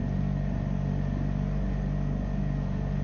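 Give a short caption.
Outboard motor running steadily under way, with the rush of the boat's wake.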